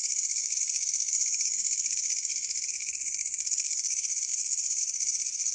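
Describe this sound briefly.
Katydid calling: a loud, steady, high-pitched buzzing trill that never breaks.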